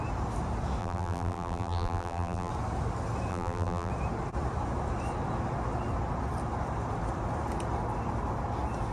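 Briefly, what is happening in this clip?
Outdoor backyard ambience.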